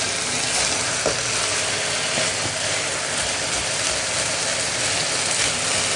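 Potatoes and fenugreek leaves sizzling in a non-stick wok over a raised flame as the last of their water cooks off, stirred and mashed with a spatula, with a few light knocks of the spatula.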